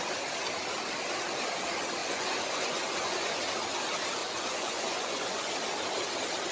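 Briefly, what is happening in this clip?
Steady rushing hiss of torrential floodwater and heavy rain, broken by two abrupt cuts.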